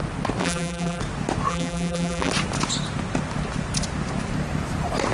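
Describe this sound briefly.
Tennis balls struck by rackets and bouncing on a hard court: sharp, short pops at irregular intervals.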